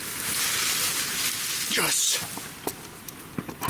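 Rustling of clothing and gear in a tree stand while the camera is swung round, with a short breathy whisper about halfway in and a few light clicks and knocks near the end.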